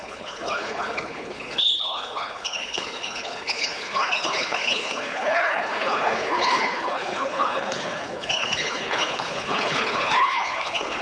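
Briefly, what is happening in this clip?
A basketball bouncing on a hardwood gym floor during play, under the steady talk of spectators in the gymnasium.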